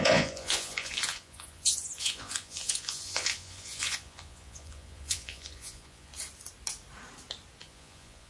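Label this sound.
piping bag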